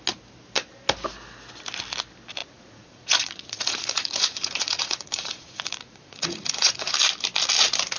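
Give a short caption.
Gold foil wrapper of a Gold Standard football card pack being torn open and crinkled by hand, in two spells of crackling.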